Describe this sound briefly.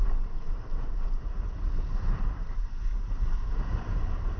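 Small outboard-powered fishing boat under way at speed across open-ocean chop: a steady rush of wind on the microphone and water spray over the outboard motor's running.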